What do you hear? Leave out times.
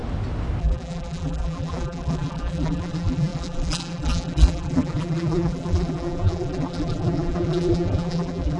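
Motorcycle on the move: a steady low rumble with a faint engine note above it, and a few sharp clicks and rattles.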